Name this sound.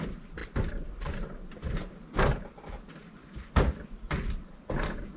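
footsteps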